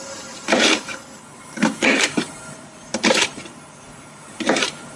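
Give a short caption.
Kitchen knife chopping runner beans on a wooden cutting board.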